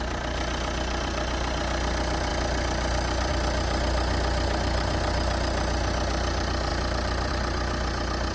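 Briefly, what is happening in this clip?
Renault Kangoo II's K9K 1.5 dCi four-cylinder common-rail diesel (Delphi injection) idling steadily; the engine is in good working order.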